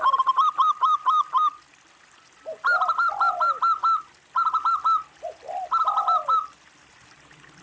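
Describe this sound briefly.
Zebra dove (local perkutut) calling over and over: each phrase is a dipping note and a quick run of short staccato coos.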